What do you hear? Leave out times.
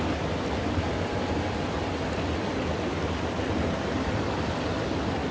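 Mountain-valley stream rushing steadily in an even wash of water noise.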